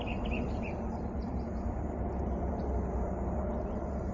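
Insects chirping and buzzing, with a quick run of short chirps in the first second, over a steady low rumble.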